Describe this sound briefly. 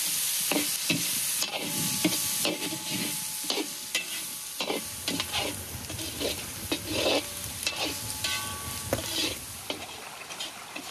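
Chopped onion and tomato sizzling as they fry in a large metal cauldron.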